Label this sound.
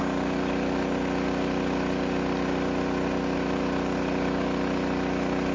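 engine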